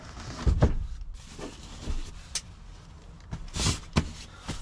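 Handling noises in a pickup truck bed under a canopy: a few dull thumps and knocks, loudest about a second in, and a short rustle near the end as a sleeping bag on the bed platform is smoothed out.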